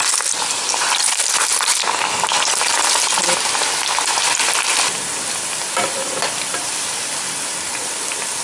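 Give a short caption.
Spinach-and-lentil vadai dropped into hot oil and deep-frying.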